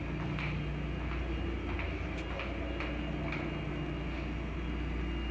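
Steady low drone of a cruise ship's machinery and ventilation below deck, with light footsteps about two a second.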